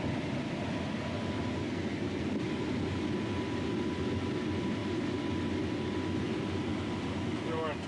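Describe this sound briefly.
Claas Lexion 750 Terra-Trac combine harvesting corn, heard from inside its cab: a steady, dense machine din with a thin steady whine.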